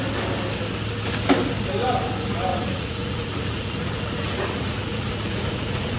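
Milking-parlour equipment running during milking: a steady hiss of vacuum and milk flow through the milk meter over a constant low machine hum, with a couple of sharp clicks.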